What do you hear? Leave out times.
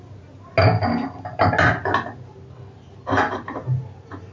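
Metal parts of a cast-iron hand coffee grinder clinking and knocking together as the front housing is fitted over the burr onto the body.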